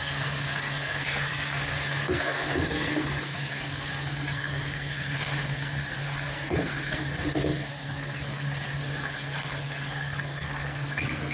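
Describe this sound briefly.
Potato chips deep-frying in hot oil.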